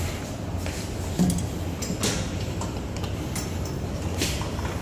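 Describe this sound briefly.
Scattered light clicks and knocks, about five of them, from hands working the handlebar controls and steel basket frame of a Makita DCU180 cordless wheelbarrow, over a steady low hum. The wheelbarrow's motor is not running.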